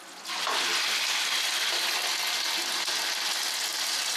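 Sliced marinated olives, mushrooms and gherkins sautéing in butter in a stainless steel frying pan: a steady sizzling hiss that comes in suddenly about half a second in, with a small click just after.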